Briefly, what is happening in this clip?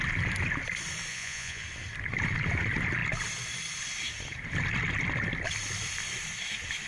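Scuba breathing underwater through a regulator.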